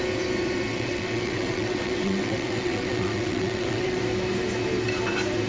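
Pot of water boiling on the stove: a steady hiss and hum, with a couple of faint clinks about four and a half seconds in.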